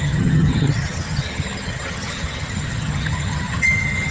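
Outdoor evening ambience of low wind rumble on the microphone, with a brief louder gust buffeting it about half a second in. Faint bird chirps are scattered through, and near the end a bird gives one clear, level whistle lasting under a second.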